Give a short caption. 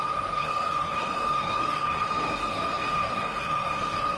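MiG-15UTI jet trainer's centrifugal-flow turbojet running on the ground with a loud, steady whine over a rushing exhaust noise.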